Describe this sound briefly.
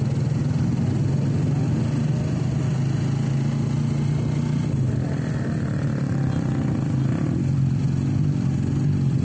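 Steady drone of a vehicle's engine with road noise, heard from inside the moving vehicle.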